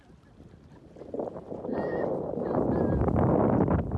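Wind blowing across a phone's microphone, rising about a second in and growing loud toward the end, over choppy lake water.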